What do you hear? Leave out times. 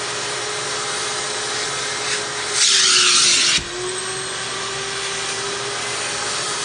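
Vacuum cleaner running steadily as its upholstery nozzle is worked over a cloth car seat.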